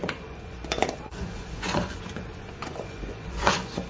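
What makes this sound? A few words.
glass bowl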